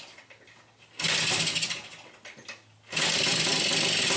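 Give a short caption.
Kawasaki F7 175cc two-stroke single being started over and over: it catches and runs in about ten short bursts.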